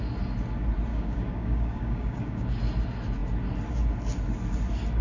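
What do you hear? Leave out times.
Long acrylic fingernails scratching a dry, flaky, dandruff-covered scalp, a soft irregular dry scratching, with a low steady rumble underneath.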